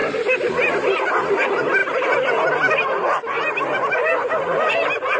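A clan of spotted hyenas giggling, many short rising and falling calls overlapping in a dense chorus, the excited calls of hyenas mobbing a lion.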